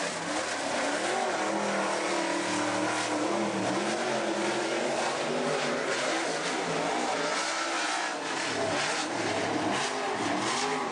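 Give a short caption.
Dirt late model race car's V8 engine revving hard and easing off as it laps the dirt oval, its pitch rising and falling through the corners.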